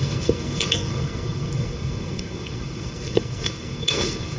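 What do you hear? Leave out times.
Scattered light metallic clinks and taps of a brake caliper body and its pistons being handled on a workbench.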